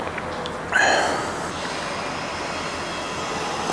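Steady low rumbling background noise, with a brief louder sound about a second in.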